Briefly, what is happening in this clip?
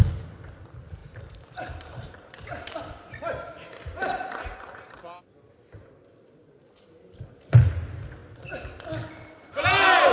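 Table tennis play: scattered sharp knocks and thuds of ball, bats and feet on the court, with several louder single knocks.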